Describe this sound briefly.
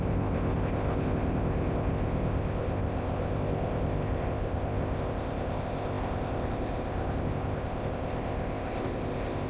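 A motor vehicle's engine running steadily with road noise, a constant low hum.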